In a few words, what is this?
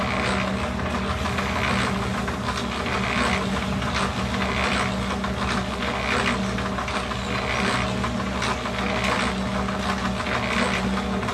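cement mixer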